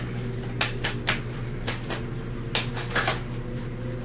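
A deck of tarot cards being shuffled by hand: several short, separate snaps and taps of the cards at irregular moments, over a faint steady hum.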